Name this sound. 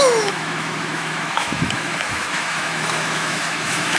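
room tone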